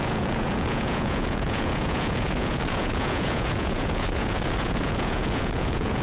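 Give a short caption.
Loud, unbroken wind rush on the microphone of a camera riding a moving motorcycle, with the low drone of motorcycle engines underneath.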